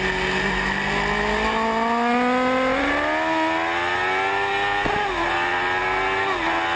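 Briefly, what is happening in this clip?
Sport motorcycle engine accelerating hard at speed.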